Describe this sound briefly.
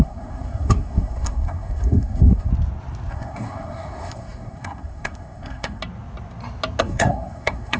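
Metal clinks and clicks from work on a drum brake assembly, with uneven low thumps of handling.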